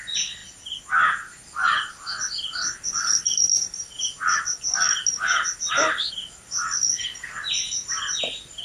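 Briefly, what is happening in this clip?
Many short bird calls, one after another, over insects chirping in quick groups of three or four high notes.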